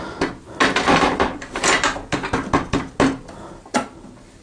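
Light metal clicks and taps, irregular and sparser near the end, from a steel rule and the fence being set against the table of a table saw. The saw is not running.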